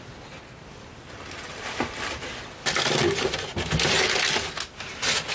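Hands rummaging in a box of packing material, which rustles and crinkles. It starts softly about two seconds in and turns into loud, irregular crackling from about three seconds in.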